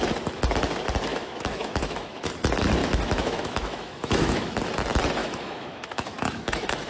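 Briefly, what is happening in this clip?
Diwali fireworks: a few separate bangs.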